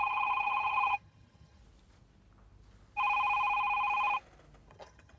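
Telephone ringing twice, each ring a steady trilling tone about a second long, the two rings about two seconds apart. A few faint clicks near the end.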